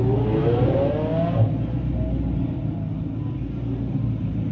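Koenigsegg Regera's twin-turbocharged 5.0-litre V8 revving, its pitch rising for about two seconds and then cutting off suddenly as the throttle closes. A steady low engine rumble follows as the car rolls on at low speed.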